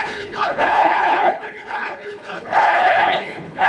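A football team in a huddle shouting a team chant together, several loud group shouts in unison.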